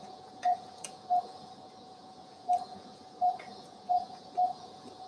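Patient monitor in the operating theatre beeping with the anaesthetised puppy's pulse: about eight short beeps at one steady pitch, roughly two-thirds of a second apart but not evenly spaced. A few faint clicks come in between them.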